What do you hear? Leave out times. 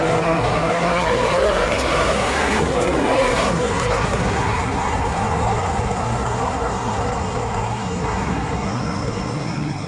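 2016 Yamaha R1's crossplane inline-four engine running under way through its custom one-off exhaust. The note rises and falls with the throttle.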